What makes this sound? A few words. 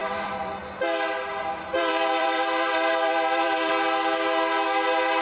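train horn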